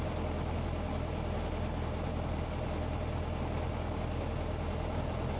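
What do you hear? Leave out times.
Piper PA-28-181's four-cylinder Lycoming piston engine and propeller running steadily, heard from inside the cabin on approach.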